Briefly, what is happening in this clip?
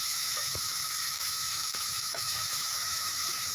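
Chopped onion, curry leaves and freshly added tomato sizzling in hot oil in a clay pot over a wood fire.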